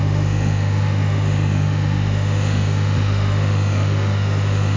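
Steady low electrical hum, unchanging in pitch and level throughout.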